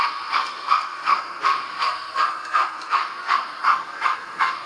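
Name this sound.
model locomotive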